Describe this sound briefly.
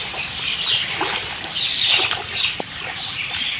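Shallow floodwater splashing and sloshing as a person wades through it and scoops and pours water with his hands, a dense run of irregular short splashes.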